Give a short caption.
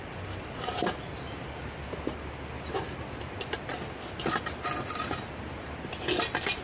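Metal tongs clinking and scraping against a metal fire bowl as charcoal and ash are stirred.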